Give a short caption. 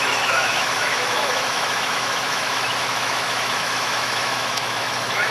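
Fire apparatus engines running steadily at a fire scene.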